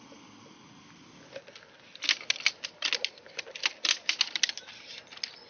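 A faint steady hiss from a gas camping stove under a pot of eggs. About two seconds in, the pole frame of a folding camp chair starts clicking and clacking in quick irregular bursts as it is unfolded and its poles snap into place.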